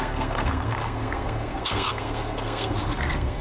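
Footsteps through a field and the rustle of clothing and gear against a body-worn camera over a steady low rumble, with louder scuffs about one and a half seconds in and again near the end.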